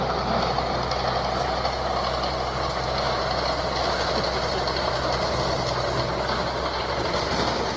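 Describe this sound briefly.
Diesel engine of construction plant at a dig site running steadily, a constant low engine hum with no break.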